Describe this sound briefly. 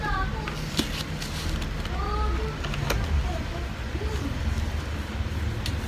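Plastic toy bricks clicking and clattering as they are handled and pressed together, with scattered sharp clicks, and voices in the background.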